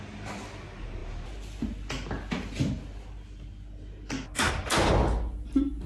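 A few light knocks and handling noises over a low steady hum, then a loud sharp thump like a door shutting about five seconds in.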